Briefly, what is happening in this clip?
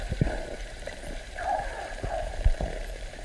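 Muffled underwater ambience: a steady low rumble of water.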